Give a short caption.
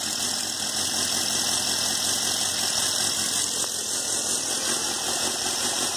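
Honda CBR600 F2's inline-four engine idling steadily while its four carburettors are being synchronised.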